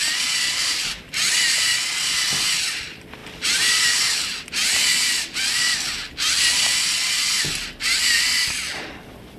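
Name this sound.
toy robot motor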